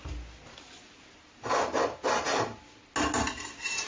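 Metal ladle scraping and rubbing around the bottom of a stainless steel pot, spreading a little cooking oil. It begins with a soft low thump, then two scraping strokes, and a sharper scrape a little after three seconds in that fades away.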